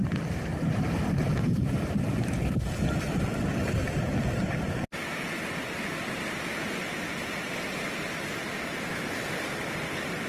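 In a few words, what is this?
ocean surf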